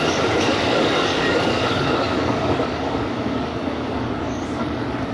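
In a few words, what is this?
train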